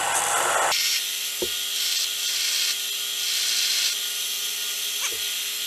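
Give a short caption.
Belt grinder running with a steady motor hum as a steel knife blade, forged from a recycled pry bar, is pressed to the old belt in repeated hissing passes to grind off forge scale.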